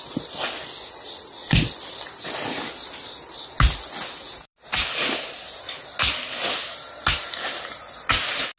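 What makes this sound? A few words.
hammering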